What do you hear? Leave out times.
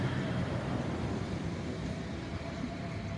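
Sri Lanka Railways Class S11 diesel multiple unit approaching and passing.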